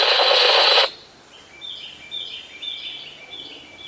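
Loud scanner-radio hiss that cuts off suddenly about a second in. Then a small bird sings a run of short chirps that step down in pitch, repeated several times.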